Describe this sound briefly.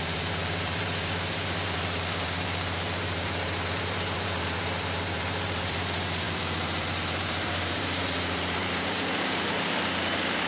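Cummins NT855G inline-six turbocharged diesel engine of a 230 kW generator set running steadily at its governed speed: a constant, loud low drone.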